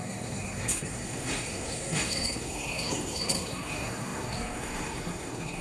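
Crawler bulldozer's diesel engine running steadily, with a few sharp knocks, the loudest about a second in.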